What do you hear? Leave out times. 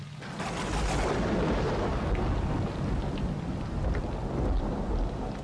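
Thunderstorm: steady heavy rain.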